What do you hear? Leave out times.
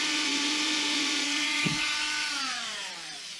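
Dremel rotary tool with a right-angle attachment and cutoff wheel running at steady high speed, a loud whine that dips briefly in pitch a few times as the wheel grinds set-screw flats into a brushless motor's shaft.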